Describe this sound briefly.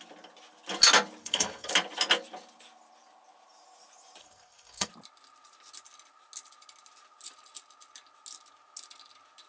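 Scattered clicks, taps and clunks of metal parts and hand tools being handled while a motor is fitted to a milling machine.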